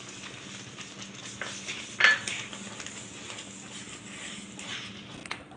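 Wooden spatula stirring sugar into thick apple puree in a metal pan, scraping and knocking against the pan, with one sharp knock a little over one and a half seconds in.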